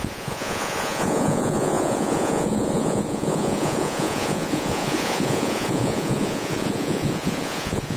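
Heavy thunderstorm: rain pouring steadily, with a long rumble of thunder that comes in about a second in and rolls on, rising and falling.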